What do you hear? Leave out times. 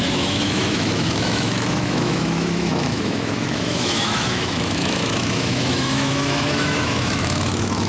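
A column of motorcycles riding past one after another, several engines running at once, their pitches rising and falling as bikes pull by.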